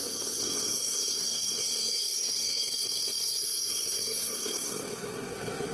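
Abrasive Machine Tool Co. 3B surface grinder's 12-inch wheel grinding a steel knife blade on a hand-fed pass, a steady high hiss over the hum of the running spindle. It is a heavy cut, about 10 to 15 thousandths of an inch deep. The grinding hiss fades out about four and a half seconds in as the blade clears the wheel, and the spindle hum runs on.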